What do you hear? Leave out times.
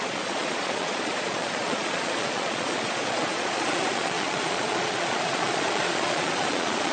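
Shallow, boulder-strewn mountain river rushing steadily over and between rocks.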